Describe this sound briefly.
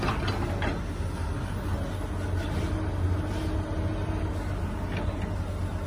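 Komatsu hydraulic excavator working: its diesel engine runs steadily while the hydraulics whine, the pitch rising and falling with each swing and lift of the boom. Soil and rocks knock and clatter as the bucket digs the pile and dumps into the dump truck bed.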